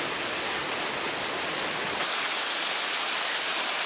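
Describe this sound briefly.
Rushing rocky stream: a steady rush of flowing water that changes abruptly in tone a few times.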